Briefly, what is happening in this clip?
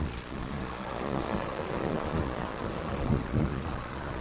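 Wind buffeting the microphone over the wash of sea waves against rocks, loud and gusty.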